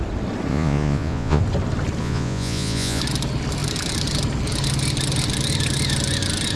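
Outboard motor running steadily at trolling speed, with wind on the microphone. From about two and a half seconds in, a fast high ticking from a fishing reel joins it as a fish takes the leadcore rod.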